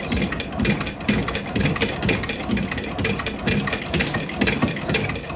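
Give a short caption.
Hand-operated bat rolling machine pressing a 2021 Easton Maxum Ultra composite BBCOR bat between its rollers.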